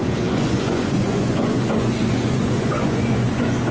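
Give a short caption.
Kintetsu electric trains at a platform.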